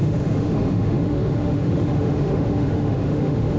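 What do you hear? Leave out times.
Boeing 777-300ER's GE90 turbofans at takeoff thrust, heard from inside the cabin: a loud, steady roar with a few steady whining tones over a deep rumble from the wheels on the runway, through the takeoff roll and liftoff.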